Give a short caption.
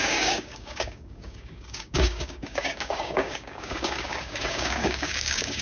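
Packaging of a diamond painting kit being handled as the rolled canvas comes out of its box: rustling and crinkling.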